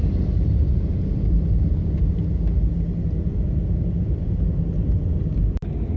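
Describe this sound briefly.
Steady low engine and road rumble of a moving vehicle, heard from on board.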